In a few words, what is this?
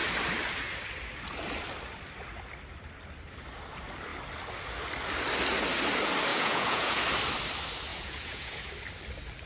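sea waves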